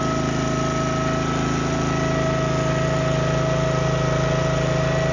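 Case 446 garden tractor engine idling steadily and running good, with a steady whine over the engine note.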